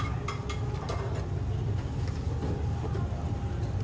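Steady low rumble with a few light clicks and clinks in the first second.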